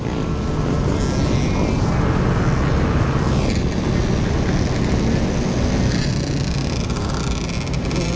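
Suzuki LT-Z400 quad's engine running under way, with wind rushing over the mounted camera's microphone and other dirt bikes and quads running around it.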